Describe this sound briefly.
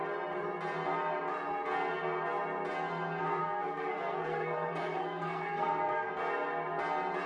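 Several swinging bronze church bells ringing together as a full peal, their clappers striking in quick, overlapping succession so that the strokes run into one continuous ringing clamour.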